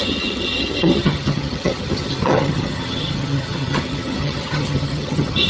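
Kitchen containers and jars being handled, picked up and set down on a stone countertop: a few sharp clacks and knocks, the loudest about two and a half seconds in, with softer ones after.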